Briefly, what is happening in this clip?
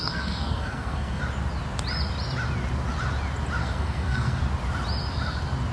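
Outdoor woodland ambience.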